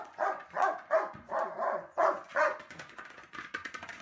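German Shepherd barking in a rapid run of short barks, about three a second, that stops after about two and a half seconds, followed by a few sharp clicks.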